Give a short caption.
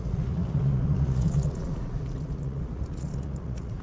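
A passing engine.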